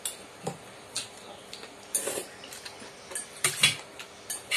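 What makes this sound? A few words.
spoon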